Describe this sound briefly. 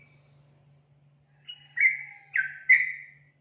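Yellow-vented bulbul (trucukan) singing fast runs of short, bubbling notes.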